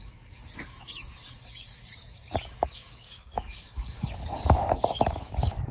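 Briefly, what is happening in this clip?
Sparrows chirping faintly, many short high chirps.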